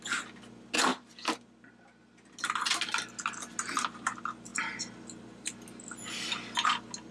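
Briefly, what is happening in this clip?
Irregular clicks, taps and scrapes of hard plastic as a flashlight's head, body and wiring are handled and pushed together.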